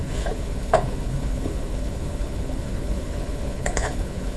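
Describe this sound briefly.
Computer mouse clicked a few times, the clicks sharp and short, some in quick press-and-release pairs, over a faint steady background hum.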